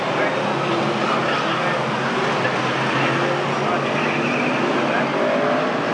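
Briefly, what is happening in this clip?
BriSCA F1 stock cars' V8 race engines running around the track, a steady loud din with a voice talking over it.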